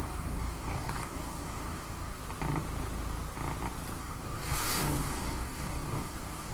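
A cat purring faintly and steadily, in soft pulses about once a second. A brief rustle of card pieces being handled is the loudest moment, a little past four and a half seconds in.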